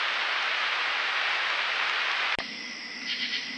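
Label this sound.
insects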